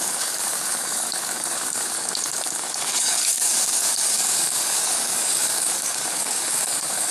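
Onion pakora batter deep-frying in hot oil in a kadai: a steady sizzle with scattered sharp pops and crackles. The sizzle swells about three seconds in, as more batter is dropped into the oil.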